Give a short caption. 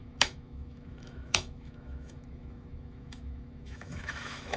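Hands working clear tape over a small magnet on kraft cardstock.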